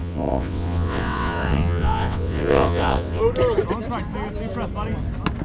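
A bat strikes the ball with a sharp crack just after the start. Excited shouting from many voices follows as the batter runs.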